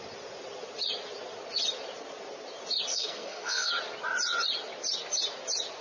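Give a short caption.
Small birds chirping.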